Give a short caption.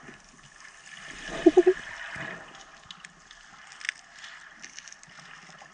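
Underwater sound through a camera's waterproof housing.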